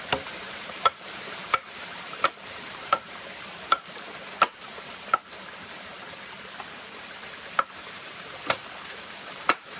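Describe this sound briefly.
Small waterfall and stream running steadily. A few sharp knocks come early.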